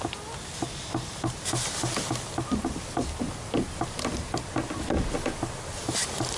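Light clicks and taps from a baitcasting rod and reel being handled and set into a rod holder on a plastic fishing kayak, with one sharp knock a little under five seconds in.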